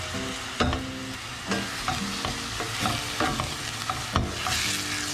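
Ground meat frying and sizzling in a stainless steel pan while a wooden spatula stirs it, with scattered knocks of the spatula against the pan. The sound cuts out briefly near the end.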